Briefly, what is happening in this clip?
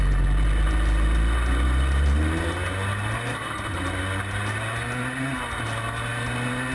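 Yamaha Banshee quad's twin-cylinder two-stroke engine, built up to 421, running under load.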